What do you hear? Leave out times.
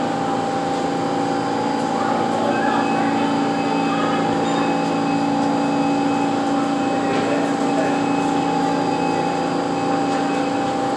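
Subway train standing at a station with its doors open, its onboard equipment giving a steady hum with two held tones, one low and one higher. Faint passenger voices in the background.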